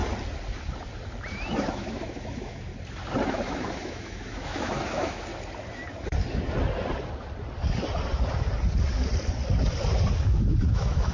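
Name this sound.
ocean waves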